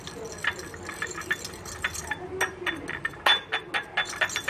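Metal fork clinking quickly and unevenly against a ceramic bowl while stirring cornflour into water, with a sharper clink about three and a half seconds in.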